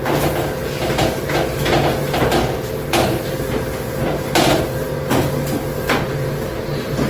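Toilet cleaning: a toilet brush scraping and knocking in the bowl, and a cloth wiping the plastic seat and lid, with irregular clacks and knocks, the loudest about four and a half seconds in. A steady low hum runs underneath.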